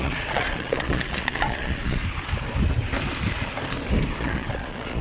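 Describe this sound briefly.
Wind buffeting the microphone while a Giant Trance mountain bike rolls over a dirt singletrack.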